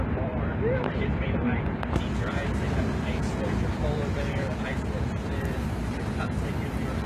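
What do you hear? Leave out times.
Steady low rumble of a moving Greyhound coach's engine and road noise, heard inside the passenger cabin. Faint voices of other passengers come through now and then.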